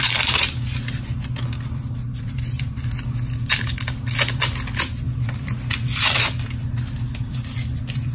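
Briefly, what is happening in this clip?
Gift-wrapping paper being torn and crumpled by hand in several rustling bursts.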